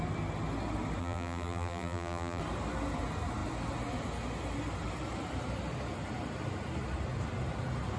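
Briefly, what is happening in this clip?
JR Hokkaido KiHa 283 series diesel multiple unit pulling slowly out of the platform, its diesel engines running steadily with a mostly low-pitched sound.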